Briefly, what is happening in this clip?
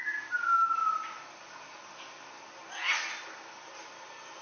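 African grey parrot whistling and vocalizing.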